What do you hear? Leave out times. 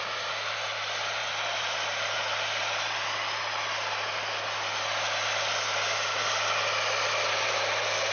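Caterpillar Challenger MT865C tracked tractor's diesel engine running steadily under heavy load, pulling a Väderstad TopDown 900 disc-and-tine cultivator through stubble about 22 cm deep.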